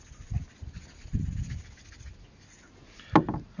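Food being handled on a wooden cutting board: dull low thuds and rubbing, then a sharp knock about three and a half seconds in.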